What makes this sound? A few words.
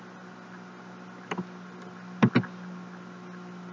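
computer mouse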